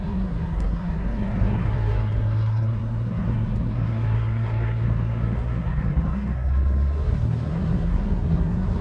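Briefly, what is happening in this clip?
4x4 vehicle's engine running as it drives, its pitch rising and falling several times as it changes speed.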